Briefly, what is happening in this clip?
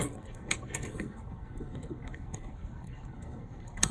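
Irregular clicks, taps and knocks from a boxed X-Shot MK3 toy blaster, cardboard and plastic, being handled against a glass tabletop.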